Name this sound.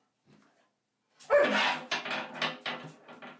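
dog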